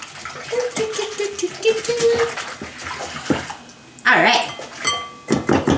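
Wire whisk beating egg and almond-milk batter in a glass bowl: rapid clicking of the metal wires against the glass with liquid sloshing.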